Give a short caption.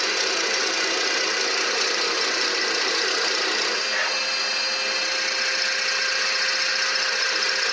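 CNC lathe spindle whining as it spins up after cycle start, turning a length of brass bar stock in the chuck.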